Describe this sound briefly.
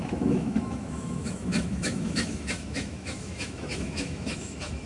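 Corris Railway No.10, a narrow-gauge steam locomotive working hard uphill, passes close by.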